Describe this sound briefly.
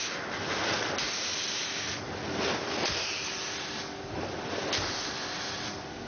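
Compressed air from a Pulsair mixing lance bursting up through the cap of fermenting red wine must.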